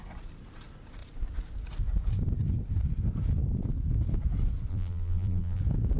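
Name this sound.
horse hooves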